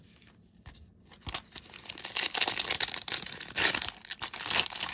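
Foil wrapper of a Panini Diamond Kings baseball card pack being torn open and crinkled by hand. It starts about two seconds in, after a quiet opening.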